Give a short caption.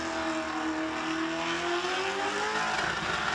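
Holden Commodore burnout car's engine held at high revs while its rear tyres spin on the pad. The engine note swings down and back up in long waves as the throttle is worked, over a steady rush of tyre noise.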